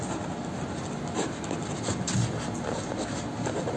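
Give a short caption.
Pen writing on paper: faint scratching strokes, with a few brief clicks.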